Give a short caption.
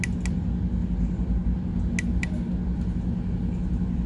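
Steady low hum, with a handful of short sharp clicks scattered through: small tactile push buttons on a microcontroller board being pressed.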